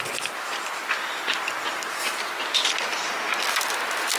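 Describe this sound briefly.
A wooden craft stick scratching and rubbing a rub-on decor transfer onto a painted pot in short scratchy strokes.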